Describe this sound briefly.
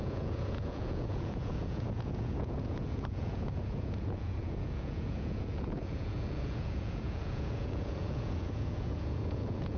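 Wind buffeting the microphone of a handlebar-mounted camera at riding speed, over a steady low drone.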